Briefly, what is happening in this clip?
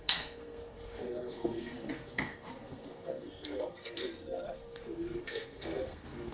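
Plastic Lego bricks clicking and rattling as they are picked out of a stainless steel bowl and pressed together: an irregular series of sharp clicks.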